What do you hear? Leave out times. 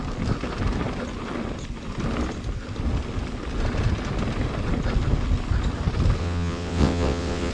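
Mountain bike descending a dirt trail: wind buffeting the camera microphone over tyres rolling on gravel and dirt, with the bike rattling over bumps.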